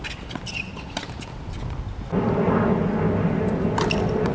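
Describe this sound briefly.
Tennis ball struck by rackets in a rally.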